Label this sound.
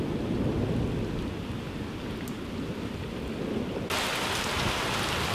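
thunderstorm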